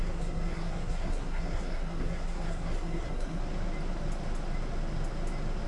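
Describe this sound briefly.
Scania city bus heard from the driver's seat: a steady engine and road rumble.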